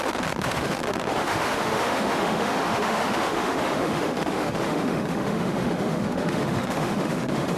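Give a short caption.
Loud, steady wind buffeting the microphone of a moving vehicle, mixed with the engine buzz of a 1970 Yamaha 350 two-stroke twin motorcycle cruising alongside.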